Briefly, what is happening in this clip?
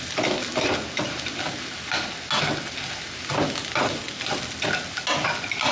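Spatula stirring and scraping a dry mix of bacon, croutons and stuffing in a skillet.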